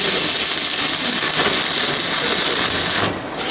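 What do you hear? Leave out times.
Stick (arc) welding on steel: the electrode arc crackling and hissing steadily.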